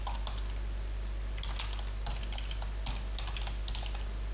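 Typing on a computer keyboard: quick, irregular keystrokes in short clusters as a line of code is entered.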